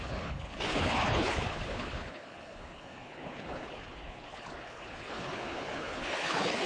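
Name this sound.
waves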